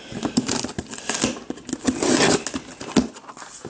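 Packing tape being slit and torn open along the seam of a corrugated cardboard shipping carton, then the flaps pulled open: scratchy tearing and rustling with scattered cardboard knocks, and one sharp click just after three seconds in.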